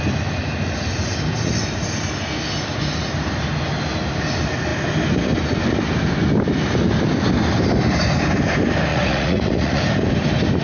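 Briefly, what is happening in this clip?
BNSF double-stack intermodal freight train passing close by at speed: a steady, heavy rumble of steel wheels on rail with the cars rattling and a stream of wheel clicks and knocks.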